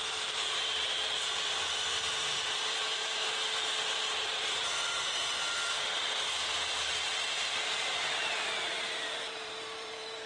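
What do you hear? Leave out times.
Mitre saw cutting a thick block of ash.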